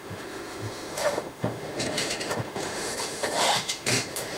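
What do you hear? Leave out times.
A sealed trading-card box being cut and torn open by hand: faint rustling and crinkling of its plastic wrap and cardboard.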